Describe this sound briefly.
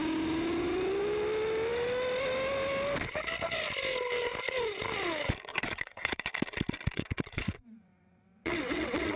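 Kyosho Inferno RC buggy's small two-stroke engine, heard from a camera mounted on the car just behind it, revving up and down as the car drives.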